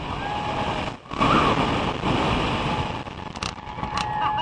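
Roller coaster train in motion heard from an onboard camera: wind rushing over the microphone with the train's rumble, dipping briefly about a second in, and a rider's long yell near the end.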